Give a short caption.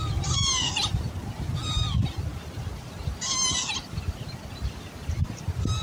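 Northern lapwing calling over and over.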